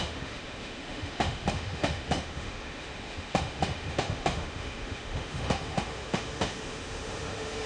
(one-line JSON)
{"title": "Fongshan, Kaohsiung - Beside the railroad", "date": "2012-03-17 13:46:00", "latitude": "22.63", "longitude": "120.36", "altitude": "10", "timezone": "Asia/Taipei"}